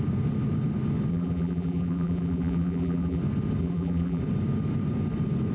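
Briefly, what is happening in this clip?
Cabin noise inside an ATR 42-600 turboprop airliner on approach: a loud, steady, low drone from its Pratt & Whitney PW127 engines and propellers, with a thin steady whine above it.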